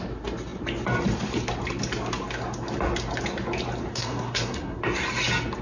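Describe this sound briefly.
Wooden spoon stirring sauce in a cooking pot, with faint, irregular knocks and scrapes of the spoon against the pot.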